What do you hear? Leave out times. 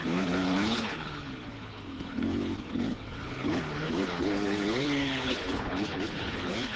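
Enduro dirt bike engine revving up and falling back again and again as the throttle is worked, with scattered knocks and rattles from riding rough terrain.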